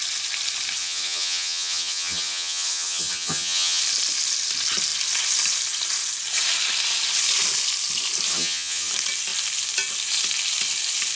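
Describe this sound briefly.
Ostrich steak sizzling in sunflower oil and butter in a small cast-iron skillet while it is basted with a spoon: a steady frying hiss with a few light clicks of the spoon against the pan.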